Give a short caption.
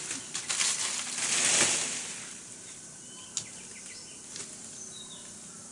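Sharp knocks of a machete chopping wood, several in quick succession, alternating with the swishing rustle of leafy branches being dragged and laid in place.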